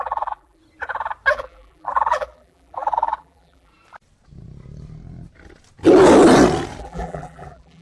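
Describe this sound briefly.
A run of animal calls. Three long, loud, rising-and-falling calls come first.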